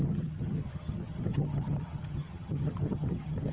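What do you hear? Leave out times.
Wind buffeting the microphone, a loud low rumble, with leaves rustling.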